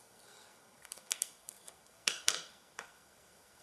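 Small plastic clicks and taps from a pen and a disposable tattoo tip being handled on a tabletop: a few light ticks just after half a second in, two sharper clicks around the middle, and one more soon after.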